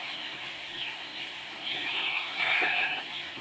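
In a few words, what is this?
livestock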